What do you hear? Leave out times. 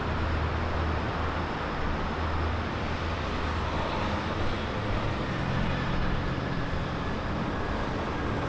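Street traffic: motor vehicle engines running with a steady low hum under a continuous wash of road noise.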